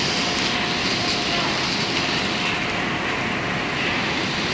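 Puffed-snack food extruder line running at full production: a loud, steady machine noise with a hiss and a faint steady whine, unchanging throughout.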